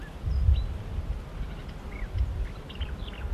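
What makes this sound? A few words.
insect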